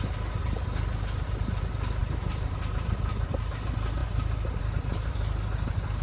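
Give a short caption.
A single-engine light aircraft's piston engine and propeller running steadily at low power while taxiing, heard inside the cabin as a loud, even low drone with a faint steady whine over it.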